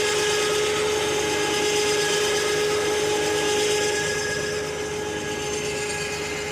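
Rugcel truck-mounted electric crane winch running under load, its motor whining at a steady pitch as it reels in cable and lifts a portable generator.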